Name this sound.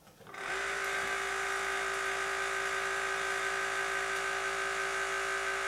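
Van de Graaff generator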